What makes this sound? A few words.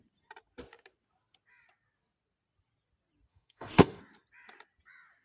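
axe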